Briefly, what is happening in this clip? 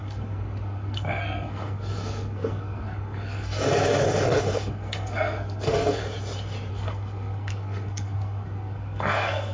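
A man slurping and chewing instant cup ramen noodles in several separate slurps.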